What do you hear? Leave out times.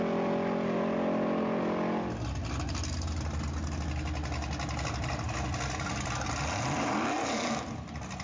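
Drag-racing muscle car engines. A steady engine note climbs in pitch as a car accelerates, holds high.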